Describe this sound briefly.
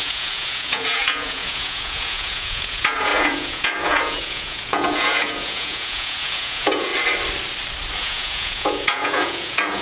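Shredded hash browns sizzling in hot oil on a Blackstone flat-top steel griddle.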